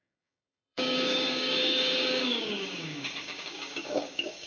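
After about a second of silence, a small electric motor cuts in with a steady whine. About two and a half seconds in it winds down, its pitch falling over about a second. A few light clinks follow near the end.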